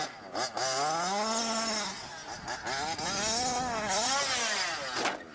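Small two-stroke gas engine of an HPI Baja 5T 1/5-scale RC truck revving up and down as it is driven, its pitch rising and falling over and over with the throttle.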